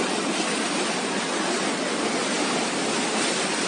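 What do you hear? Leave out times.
Mountain river rushing over rapids: a steady, even rush of white water.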